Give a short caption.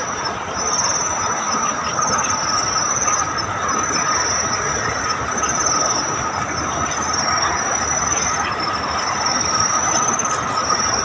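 Night insects chirping steadily in a chorus: a high chirping that pulses in a regular rhythm over a lower continuous trill.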